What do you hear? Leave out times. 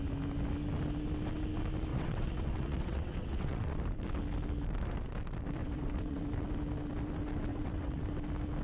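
Yamaha RD350's two-stroke parallel-twin engine running while the bike is ridden.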